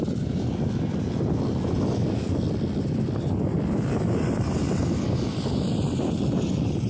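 Wind blowing hard across the microphone: a steady, low rumble.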